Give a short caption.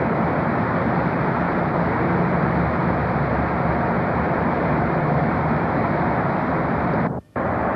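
Steady, noisy trackside rumble on a camcorder's sound track, with a faint low hum in the first part.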